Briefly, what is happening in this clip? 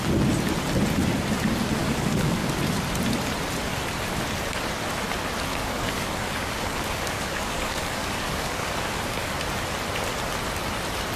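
Steady gentle rain falling, with scattered drop ticks.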